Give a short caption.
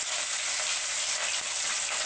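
Pieces of pohala fish frying in hot mustard oil in an aluminium kadhai.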